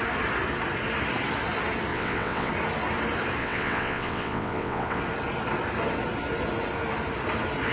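Water spraying steadily from a kitchen sink's pull-out faucet sprayer onto a person's head and into the sink.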